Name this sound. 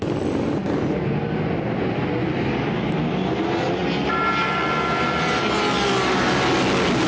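racing motorcycle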